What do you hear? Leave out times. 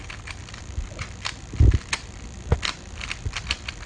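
Rubik's cube being turned quickly by hand: a run of irregular plastic clicks and clacks.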